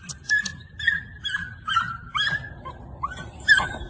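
A dog whining in a quick series of short, high whimpers, about two or three a second, each dropping in pitch; the one near the end is loudest.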